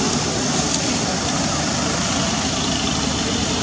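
Steady low rumbling background noise with a faint hiss, even throughout and with no distinct events.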